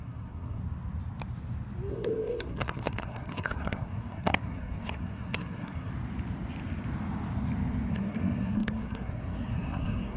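Plastic surprise egg being pulled apart by hand: a run of sharp plastic clicks and snaps over a steady background hum, the loudest about four and a half seconds in.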